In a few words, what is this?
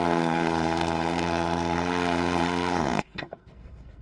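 welding arc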